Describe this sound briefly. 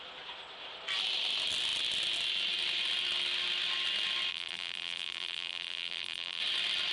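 Gaar Scott steam-driven circular sawmill running with a steady mechanical clatter and occasional clicks.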